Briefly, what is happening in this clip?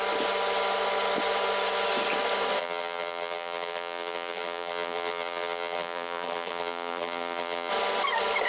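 A steady machine hum made of many even tones, like a small electric motor running, with a few light taps and scrapes over it.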